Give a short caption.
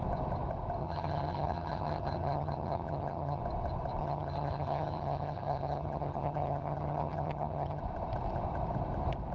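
Steady rush of wind and tyre noise picked up by a camera mounted on a road bike's handlebars while riding at speed on a wet road.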